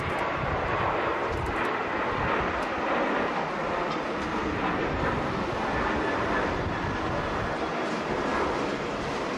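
Boeing 737-800's CFM56 jet engines at takeoff thrust, a steady roar as the airliner lifts off and climbs away. Gusty wind buffets the microphone underneath the roar.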